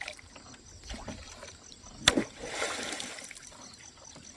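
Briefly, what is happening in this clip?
Bamboo oars pulling through lake water from a small rowboat.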